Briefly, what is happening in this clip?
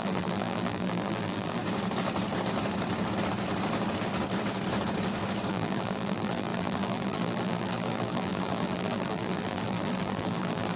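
Drag racing funny car's engine idling steadily, with no revving.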